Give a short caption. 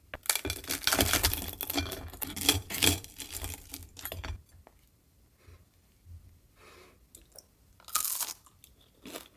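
Crispy rice crackers of an ice cream sandwich cracking and crunching as they are cut with a knife and fork and broken apart by hand, in irregular bursts of sharp crackles.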